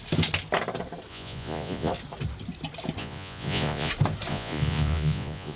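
Water slapping and sloshing against a small fishing boat's hull in choppy sea, in irregular splashy knocks with low thumps between them.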